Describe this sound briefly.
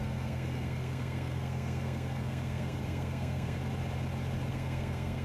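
Car cabin on a slushy snow-covered highway: engine and tyre noise run steadily, the low engine drone shifting in pitch a few times.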